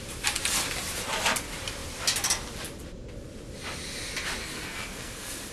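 Scattered small knocks, clicks and rattles of a corded desk telephone being lifted and handled, about eight in all with a short pause a little past halfway, over a steady low hum.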